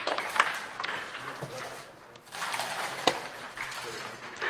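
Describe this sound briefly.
Backgammon checkers clacking onto the board and dice clattering, in short bursts of hard clicks and rattles throughout, a few single clacks standing out louder.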